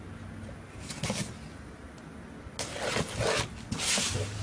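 Spyderco Manix 2 folding knife slicing through the tape on a cardboard box: a few short scratchy cuts, one faint about a second in and several stronger ones near the end.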